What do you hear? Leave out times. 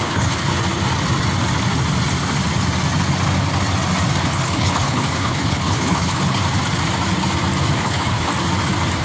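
Maxxi Bimo Evo Xtreme rice combine harvester running steadily while it harvests standing rice: a continuous drone of engine and working machinery.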